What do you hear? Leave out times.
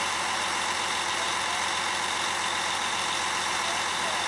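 Pump truck's 600 HP John Deere diesel engine running at a steady speed, driving the hydrostatic hydraulic system as the boom lowers the pit pump. A steady mechanical hum with an even, unchanging level throughout.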